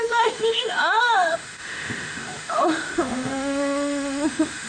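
A woman's wordless vocal sounds: short rising-and-falling whimpers, then one long held moan from about two and a half seconds in, over a faint steady hiss. She is reacting to cold water that will not heat up.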